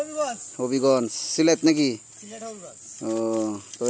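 A man's voice in short phrases over a steady, high-pitched insect drone.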